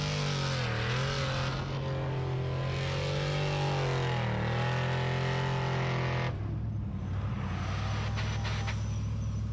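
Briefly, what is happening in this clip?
Engines of lifted off-road trucks revving hard over and over while climbing a sand hill, the pitch rising and falling with each push of the throttle.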